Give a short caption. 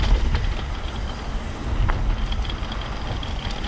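Mountain bike ridden fast down a dirt trail, heard from the rider's camera: tyres crunching over dirt and stones, and the bike rattling with many sharp knocks over the bumps.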